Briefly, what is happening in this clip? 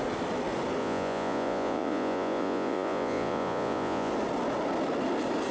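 Freight train of loaded tank wagons, hauled by an ET40 electric locomotive, running past at close range while braking.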